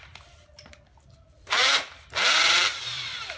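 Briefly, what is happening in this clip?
A Panda 820 W corded drill with a screwdriver bit in its chuck, triggered in four bursts.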